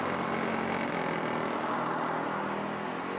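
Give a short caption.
Small 100 cc BMA clip-on two-stroke engine of a 1920s Terrot motorised tandem running under way.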